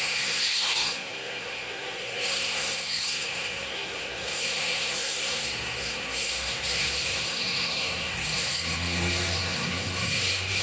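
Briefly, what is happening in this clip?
Sliding table panel saw running, its blade shaving the edge of an MDF disc as the disc is turned on a centre pin against it, trimming the corners off to cut it round.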